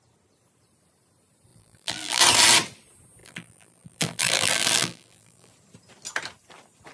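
Cordless drill run under load in two bursts of about a second each, roughly two seconds apart, driving into the wooden board; a few light knocks follow near the end.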